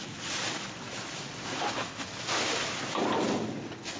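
Plastic bags and trash in a dumpster rustling and crinkling as they are dug through, with a louder crunch of plastic just after three seconds in.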